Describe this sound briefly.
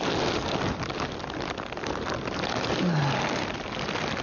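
Crunching snow and rustling clothing as a freshly landed bream is grabbed off the ice in a knitted glove and handled.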